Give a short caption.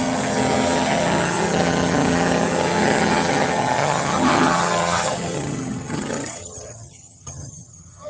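An ATV engine revs hard under load, stuck in thick mud. The revs are held high for long stretches.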